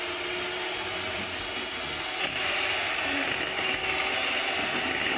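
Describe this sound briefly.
Electric hand mixer beating egg whites in a plastic bowl.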